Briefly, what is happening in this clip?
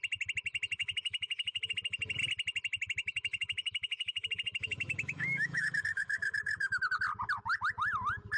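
Bornean white-rumped shama singing loudly.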